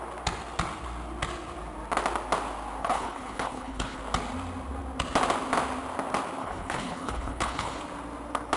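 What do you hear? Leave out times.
Aerial fireworks bursting in quick succession: a near-continuous run of sharp bangs and crackling that comes in dense waves, swelling and easing off several times.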